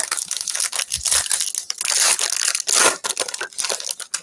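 The wrapper of a Panini Infinity football card box being torn open and crinkled: a dense crackling that is loudest about two to three seconds in and stops just before the end.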